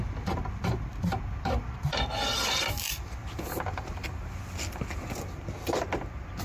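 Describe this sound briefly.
Steel brake line scraping and clicking against the inside of an axle tube as it is worked back and forth and pulled out.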